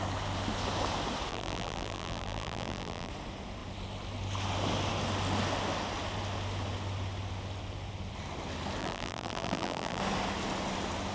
Knokke-Heist, Belgique - The sea
Quiet recording of the sea during the beginning of the low tide, in the hoopoe district of Knokke called Het Zoute.
15 November 2018, 09:00